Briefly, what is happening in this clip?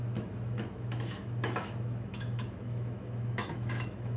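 Two metal spatulas chopping and scraping coconut and ice cream on the steel freezing plate of a rolled-ice-cream pan.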